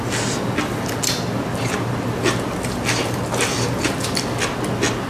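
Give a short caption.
Close-up eating sounds of a person biting and chewing dry smoked pork with rice by hand.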